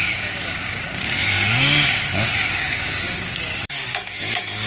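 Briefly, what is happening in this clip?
An engine revving up and down again and again.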